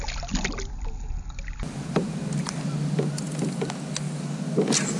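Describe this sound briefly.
Small splashes and trickles of water with light clicks and knocks around a kayak.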